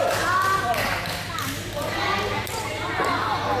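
A badminton racket striking a shuttlecock: one sharp crack about two and a half seconds in, with a few fainter knocks around it, over people's voices.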